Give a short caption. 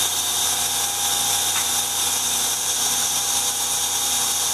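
Contractor's table saw running steadily while a miter sled is pushed through wood to cut miters, the blade sawing through the stock.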